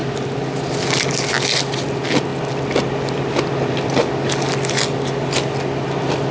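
A man biting into and chewing a lettuce wrap right at a handheld microphone: crunching and wet squishing mouth sounds, over a steady hum.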